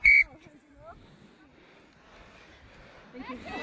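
A referee's whistle gives one short, sharp blast about a quarter second in, stopping play after a tackle, likely for a penalty. Faint voices of players and onlookers follow, and a nearer voice comes in near the end.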